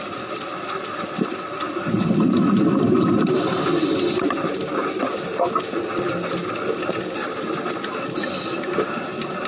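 Underwater ambience picked up through a camera housing: a steady rush of water, with a louder low rush from about two to three and a half seconds in and scattered sharp clicks.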